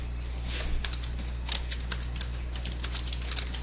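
Typing on a computer keyboard: a quick run of faint key clicks that starts about a second in and keeps going.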